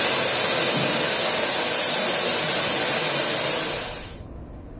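Midland Railway 4F 0-6-0 steam locomotive 43924 standing with steam escaping from it in a loud, steady hiss, which drops away abruptly about four seconds in.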